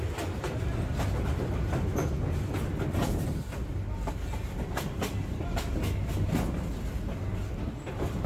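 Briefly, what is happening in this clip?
Passenger train's open-air coach rolling along the track: a steady wheel rumble with scattered clicks and clacks over the rails, as the car crosses a steel truss bridge.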